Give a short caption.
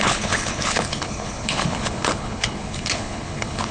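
Scattered small sharp clicks and light handling rustles over quiet room tone, irregularly spaced, about a dozen in all.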